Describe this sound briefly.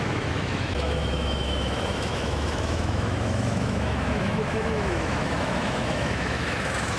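Busy street traffic: a steady noise of passing vehicles and running engines, with voices of people nearby mixed in.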